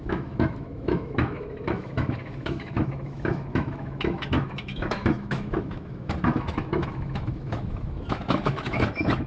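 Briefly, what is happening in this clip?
Alpine coaster sled on its rail track.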